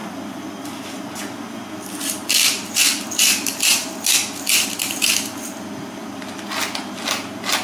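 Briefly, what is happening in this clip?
Ground spice being sprinkled from a small hand-held container over raw chicken.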